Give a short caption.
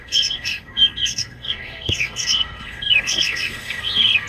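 Young red-whiskered bulbuls chirping in their cages, many short calls overlapping one another.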